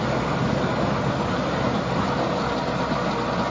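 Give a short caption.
Landini 8860 tractor's Perkins 4.1-litre four-cylinder diesel engine running steadily under load, with its rear rotary tiller churning dry stubble soil.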